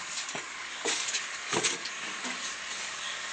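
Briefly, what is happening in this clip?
Plastic packaging bag rustling and crinkling as it is pulled off an air fryer.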